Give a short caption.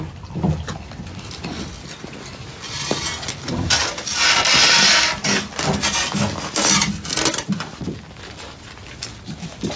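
A black Canadian wolf growling low in short bursts.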